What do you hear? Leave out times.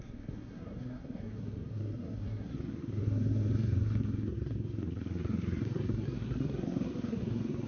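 Motorcycle engine of an approaching motorcycle tricycle running.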